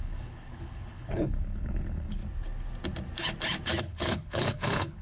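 DeWalt cordless drill driving screws into a plywood box in five or six short trigger bursts, about three a second, starting about two and a half seconds in. Under it runs a low rumble.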